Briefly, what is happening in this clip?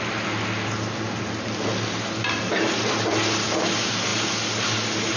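Onions, tomato and green chillies with ginger-garlic paste sizzling steadily in hot oil in a metal pot, stirred with a slotted metal spoon.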